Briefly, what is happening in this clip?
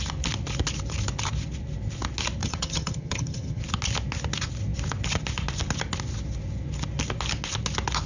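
A deck of cartomancy cards being shuffled by hand: a long run of crisp, irregular clicks and snaps, some louder than others, over a low room hum.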